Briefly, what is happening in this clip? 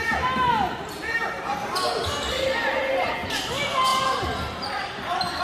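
Basketball bouncing on a hardwood gym floor during play, with sneakers squeaking and spectators' voices, all echoing in the gym.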